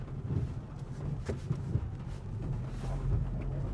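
Car engine running with a steady low hum, heard from inside the cabin as the car creeps along, with a few faint knocks.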